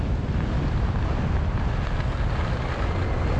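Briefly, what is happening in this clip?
Steady wind rush over the microphone of a moving skier, with the hiss of skis sliding over packed, groomed snow.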